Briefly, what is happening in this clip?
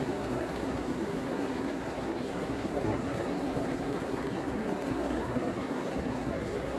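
Shallow river running over rocks: a steady, even rush of water that does not change.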